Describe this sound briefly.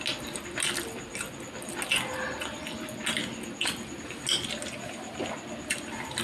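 A person eating chicken biryani by hand, close to the microphone: a steady run of short, wet clicks and smacks from chewing and from fingers squishing and mixing the rice and gravy.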